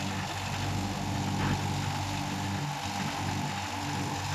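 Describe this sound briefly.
Massey Ferguson 241 Dynatrack tractor's three-cylinder diesel engine running steadily under load as it pulls a seven-tine cultivator through the soil.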